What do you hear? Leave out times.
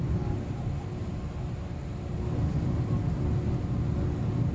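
Steady low drone inside the cabin of an Airbus A330-200 airliner standing on the ground, the hum of its air-conditioning and ventilation.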